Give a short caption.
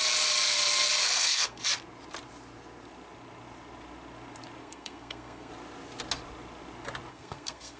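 Electric power screwdriver driving screws in.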